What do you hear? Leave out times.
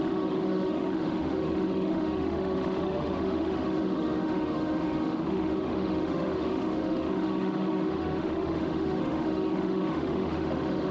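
Swaraj 969 tractor engine running steadily at constant revs, driving a four-row silage cutter off the PTO through maize, with a steady hum and the churning noise of the cutter.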